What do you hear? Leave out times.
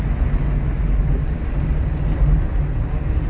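Car engine and road noise heard from inside the cabin while driving, a steady low rumble with a few brief clicks and rattles.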